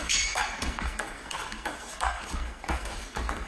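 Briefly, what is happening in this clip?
Table tennis rally: a plastic ball clicking off rubber-covered bats and the tabletop again and again, against a chopper's defensive returns.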